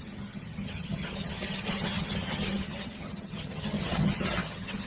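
Soft hissing from a steel pot of water and whole spices heating on a gas stove; it swells about a second in and then fades. A single low thump comes about four seconds in.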